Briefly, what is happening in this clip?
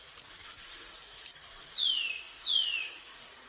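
Common kingfisher calling: short, shrill, high whistled calls.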